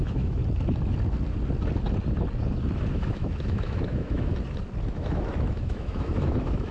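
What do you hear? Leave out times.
Wind buffeting a GoPro microphone on a mountain bike descending a rough trail, with the tyres rolling over dirt and rock and many small knocks and rattles from the bike. The noise is steady and heaviest in the low range.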